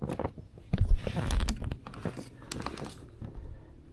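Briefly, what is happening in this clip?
Handling noises of fishing gear in an inflatable kayak: scattered clicks and knocks as the rod and paddle are moved.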